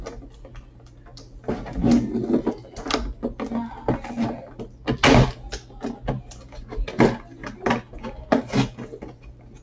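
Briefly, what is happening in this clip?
Clear plastic packaging of an action figure box being pried and pulled open by hand.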